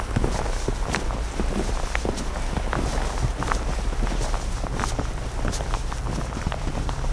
Kantrida, Rijeka, walking on snow
Rijeka, Croatia, 26 December